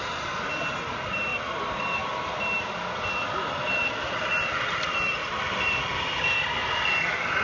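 Reversing beeper on an RC construction model: a single high beep repeated evenly about every two-thirds of a second, about eleven in all, starting about half a second in and stopping near the end, over steady background noise.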